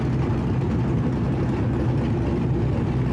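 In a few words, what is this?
truck engine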